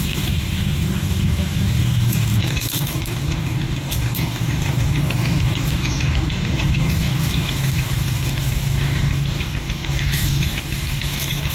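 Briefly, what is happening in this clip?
Leaves and twigs of an amla tree rustling and crackling as a man climbs through the branches and picks gooseberries.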